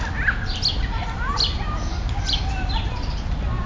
Poznan, Lazarz district, Wilsons Park, kids playing
kids playing and singing on a patch of grass
18 July 2010, ~11:00